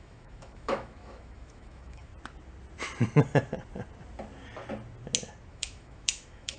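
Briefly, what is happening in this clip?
Plastic clicks and knocks from a power cord's plug being handled and fitted to the power inlet of an ultrasonic cleaner's steel cabinet.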